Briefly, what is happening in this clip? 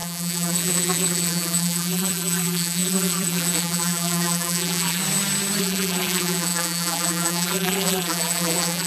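Quadcopter motors and propellers humming steadily, the pitch wavering up and down as the craft manoeuvres.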